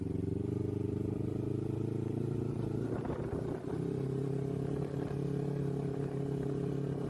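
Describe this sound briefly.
Kawasaki Versys 250's parallel-twin engine running under way.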